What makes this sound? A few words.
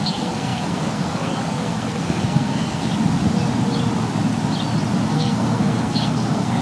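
bird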